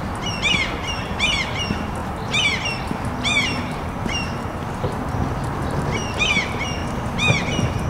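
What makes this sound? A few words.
bird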